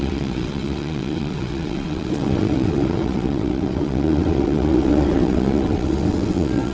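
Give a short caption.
Passenger train rolling along the track, heard from inside the carriage: a steady rumble with a constant low hum.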